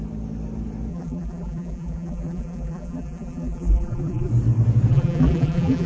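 Air conditioner turning on: a steady low hum that grows louder about three and a half seconds in, with a rushing noise joining it soon after.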